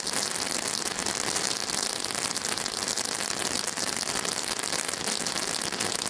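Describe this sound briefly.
Brothers Pyrotechnics 'Goddess of Companionship' display fountain firework burning: a steady spraying hiss thick with fine crackles.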